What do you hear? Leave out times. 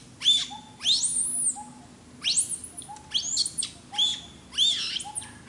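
Infant macaque crying.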